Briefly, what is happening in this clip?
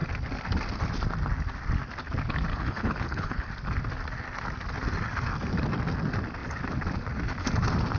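Mountain bike riding down a rough trail: wind buffeting the camera microphone as a steady low rumble, with tyres rolling and small rattles and clicks over stones.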